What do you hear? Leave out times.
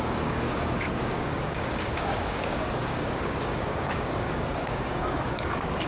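Crickets chirping in a steady, pulsing high-pitched trill over a constant low background hum.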